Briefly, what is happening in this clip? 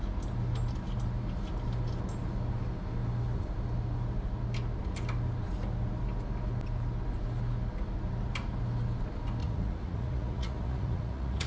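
Steady low drone of running machinery, with a pulsing hum, typical of a ship's engine-room generators. Over it, scattered light clicks and taps of metal parts being handled at the air circuit breaker's racking mechanism.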